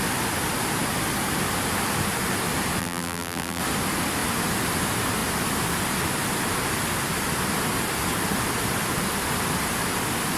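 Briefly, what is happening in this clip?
Fast white-water mountain river rushing over rocks, a steady, dense roar of water.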